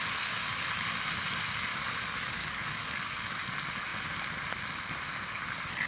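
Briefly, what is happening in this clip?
Beef stroganoff in a cream sauce sizzling and simmering in a skillet over a wood fire.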